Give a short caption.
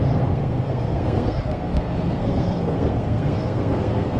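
Train running: a steady low rumble of rail travel.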